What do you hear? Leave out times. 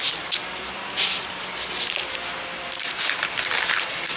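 Light, irregular clicks and rustles of small glass pieces being picked up, handled and set down on a paper-covered tabletop.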